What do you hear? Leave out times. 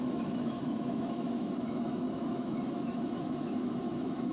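Handheld butane gas torch on a canister burning with a steady, even rushing flame, held against firewood in a stove's firebox to light it.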